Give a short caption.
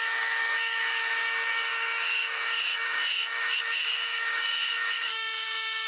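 A handheld high-speed rotary grinder porting the aluminium cylinder head of a Tillotson 212cc engine: after a few sharp clicks.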